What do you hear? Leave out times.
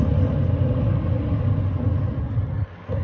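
Wind rumbling hard on a phone microphone while riding a bike.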